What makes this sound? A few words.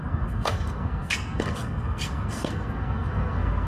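tennis racket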